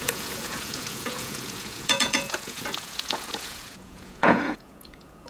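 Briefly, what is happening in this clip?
Cream sauce simmering in a frying pan while pasta is stirred with chopsticks.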